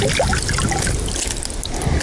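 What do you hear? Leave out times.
Shallow water sloshing and dripping as a wire-mesh fish keepnet with a fish in it is handled and lowered back into the water.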